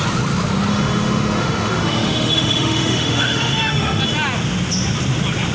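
Street traffic noise with motorcycle engines running and people's voices calling out. A steady high tone sounds for a couple of seconds from about two seconds in.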